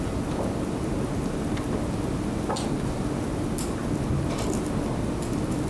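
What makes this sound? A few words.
room noise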